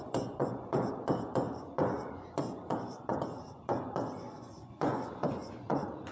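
Marker pen writing on a whiteboard: a run of sharp taps and short scratches, about three a second, as each stroke meets the board.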